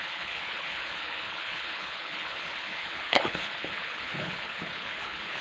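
Shredded green papaya and pork belly sizzling steadily in a frying pan. There is a sharp click a little over two and a half seconds in, and a few soft knocks follow.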